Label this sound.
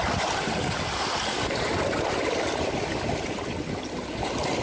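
ocean waves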